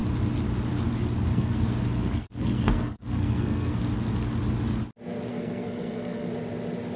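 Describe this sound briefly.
Food sizzling and bubbling in a pan on the stove, with a steady low hum underneath. The sound breaks off sharply and resumes several times, as short clips are cut together.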